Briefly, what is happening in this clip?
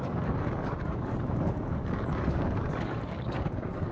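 Motorcycle riding along with its engine running under heavy wind noise rushing over the microphone.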